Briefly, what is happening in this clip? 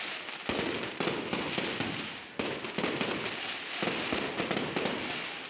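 Aerial fireworks display.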